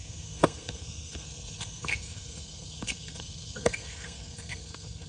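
Tennis rally on a hard court: a sharp racket-on-ball crack from a serve under half a second in, then another crack from a groundstroke about three and a half seconds in, with fainter knocks between them from ball bounces and the far player's return.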